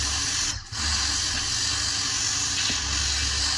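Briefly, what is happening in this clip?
Pressure washer jet-washing concrete paving slabs: the pump runs steadily and the jet hisses on the stone.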